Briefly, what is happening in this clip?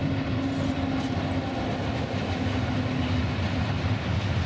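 Sulzer-engined 060-DA (LDE2100) diesel-electric freight locomotive passing.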